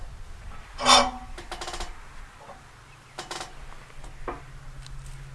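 Knocks and clanks from a heavy eastern red cedar log being rolled over by hand on the steel bed of a portable band sawmill, several separate hits spread over a few seconds. A steady low hum sets in about two and a half seconds in.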